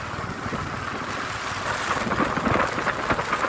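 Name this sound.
wind and rain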